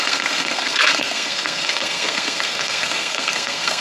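Steady rain falling, with many scattered drops ticking throughout and one sharper, louder tap about a second in.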